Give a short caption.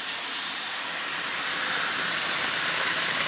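Several Gilbert HO-scale model locomotives running at once, their small electric motors and gearing whirring as the wheels roll along the track.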